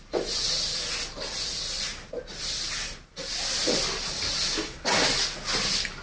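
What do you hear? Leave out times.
Straw broom sweeping a laminate floor.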